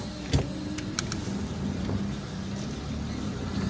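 Car engine and road noise heard from inside the cabin as the car creeps forward in slow traffic, a steady low hum. A single sharp click sounds about half a second in, with a couple of faint ticks soon after.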